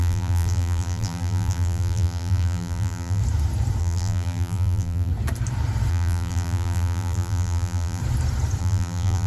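Corn tortilla frying in shallow oil in a skillet: a steady sizzle with scattered small pops and crackles, over a constant low hum.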